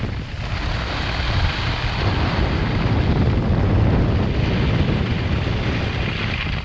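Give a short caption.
Loud wind rushing over the microphone during a ski descent, mixed with skis sliding on groomed snow.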